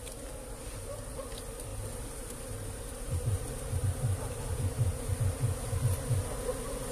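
Wild Asian honey bees (Apis cerana) buzzing steadily around their nest while it is being robbed of comb. A run of low, rapid thumps comes through the middle.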